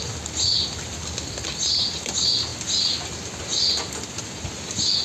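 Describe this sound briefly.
A small bird chirping repeatedly.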